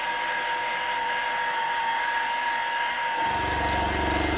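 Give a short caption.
Milling machine spindle running steadily with a steady whine.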